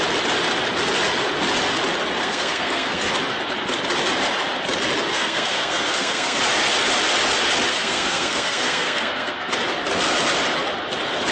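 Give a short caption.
Heavy gunfire: many shots overlapping in a dense, continuous, loud crackle that eases briefly a few times.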